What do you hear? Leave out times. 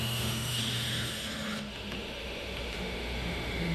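Table saw resawing a cedar board: the blade runs with a steady hum and whine.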